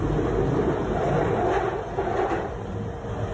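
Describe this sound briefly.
Central line tube train (1992 stock) running along the track, heard from inside the carriage: a loud, continuous rumble of wheels and motors.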